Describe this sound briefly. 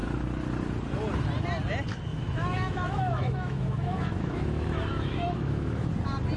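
Busy street-market ambience: several people talking in the background over a steady low hum of motor traffic.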